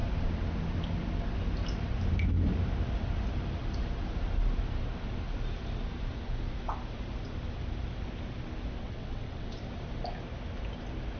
LLuvia gotas terraza
grabación después de un día de lluvia
gotas, lightning, lluvia, rain, raindrops, raining, Terrace, terraza, thunder, thunderstorm, ver, weather